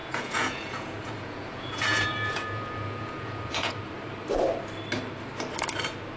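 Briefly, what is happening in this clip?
Metal spatula knocking and clinking against a steel plate and a wok: several separate strikes, some leaving the metal ringing.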